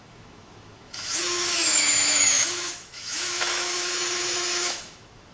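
Brushless cordless rivet tool's motor whining as it pulls a 4.8 mm rivet, its pitch sagging under load midway and picking up again before it stops. After a short pause the motor runs again at a steady pitch for about a second and a half, the tool's automatic return stroke of the pulling mandrel.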